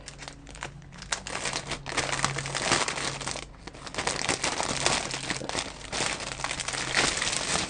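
Clear polythene bag crinkling and rustling in the hands as it is opened, and a plastic model-kit sprue is slid out of it. The crackle runs dense and uneven, with brief lulls about three and a half seconds in and near the end.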